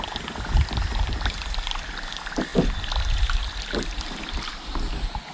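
Light water splashing and dripping from a kayak paddle working shallow creek water, with a few sharper small splashes.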